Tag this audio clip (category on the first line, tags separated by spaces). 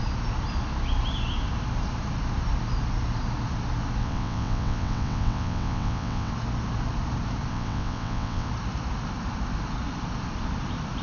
Soundscapes > Nature
soundscape nature alice-holt-forest field-recording natural-soundscape meadow raspberry-pi phenological-recording